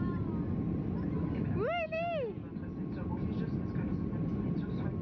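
Steady low rumble of an airliner cabin, the engines and airflow heard from a passenger seat, with a faint steady hum over it. A brief high voice rises and falls about one and a half seconds in.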